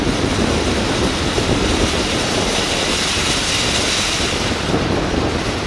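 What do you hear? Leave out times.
Wind buffeting the microphone.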